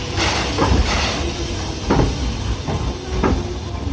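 C11 steam tank locomotive moving slowly onto a turntable: a steady steam hiss and low rumble with a handful of irregular clanks and knocks from the engine's running gear.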